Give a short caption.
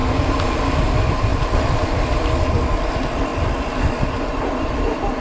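Steady rumble of a vehicle travelling along a highway: engine and tyre-on-road noise.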